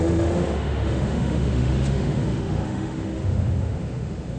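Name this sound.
vehicle engine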